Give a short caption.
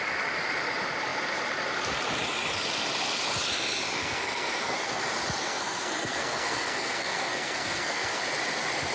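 Rushing water.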